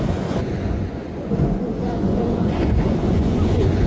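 Surf washing up over the sand, with wind buffeting the microphone.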